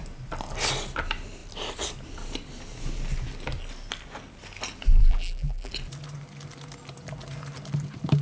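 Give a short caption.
Close-miked mouth sounds of chewing and smacking on chicken dum biryani eaten by hand, with irregular wet clicks.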